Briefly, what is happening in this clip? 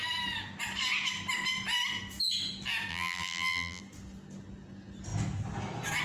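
Lutino (yellow) Indian ringneck parakeet chattering and squawking in a string of short bursts of shifting pitch, with brief pauses between them.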